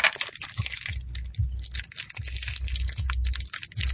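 A run of light clicks, taps and rustles: Parle-G biscuits being taken out of their plastic packets one by one and laid on a plate, the wrappers crinkling.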